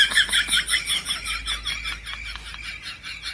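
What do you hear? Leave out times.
Laughter.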